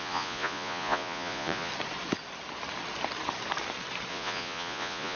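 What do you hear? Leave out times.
Steady rain falling, with many separate raindrops striking close by as short sharp ticks over an even hiss.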